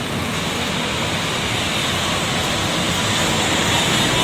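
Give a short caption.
City street traffic, vehicles running past steadily.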